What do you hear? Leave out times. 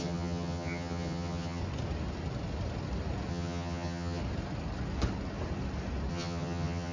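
Steady low vehicle rumble of road traffic, with faint background voices and a few sharp clicks.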